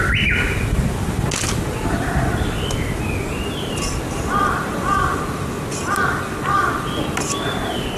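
Wild birds calling: a series of short, arching calls, crow-like caws, coming every half second or so in the second half. A few sharp clicks and some low thumps near the start.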